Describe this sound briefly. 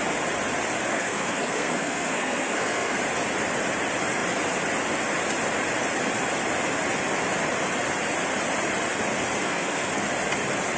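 Heavy rain pouring steadily onto a flooded paved road, a dense even hiss.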